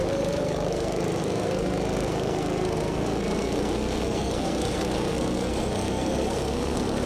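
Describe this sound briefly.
Go-kart's small engine running loud at racing speed, its pitch rising and falling as it accelerates and slows for the corners.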